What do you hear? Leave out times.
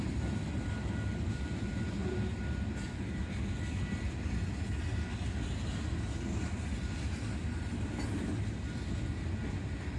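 Freight cars of a slow-moving manifest train rolling past: a steady low rumble of steel wheels on rail with a few clanks.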